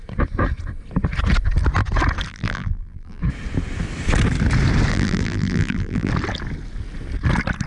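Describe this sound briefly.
Seawater splashing and sloshing against a handheld action camera at the surface, with many sharp slaps of water and wind on the microphone.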